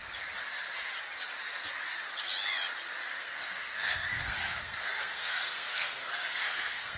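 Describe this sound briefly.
Large grey-headed gull colony calling, many birds at once making a steady din.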